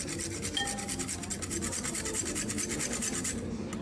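Food being grated by hand on a long metal rasp grater onto a plated dish: quick, even back-and-forth scraping strokes, about ten a second, that stop about three and a half seconds in.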